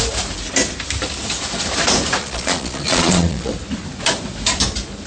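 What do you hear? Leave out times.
Supermarket checkout ambience: scattered knocks, clicks and clatter of goods and equipment at the tills over a steady shop background.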